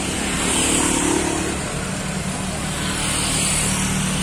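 Road traffic at close range: car and motorcycle engines running in a slow-moving jam, a steady low hum under a wash of engine and road noise.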